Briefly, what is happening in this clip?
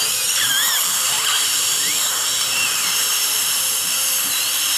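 Dental equipment in the patient's mouth hissing and whining steadily during a tooth extraction, with wavering high squeals.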